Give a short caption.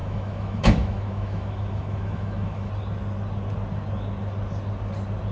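A steady low hum of an idling vehicle engine.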